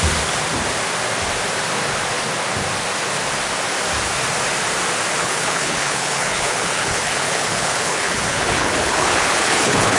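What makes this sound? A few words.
water wheel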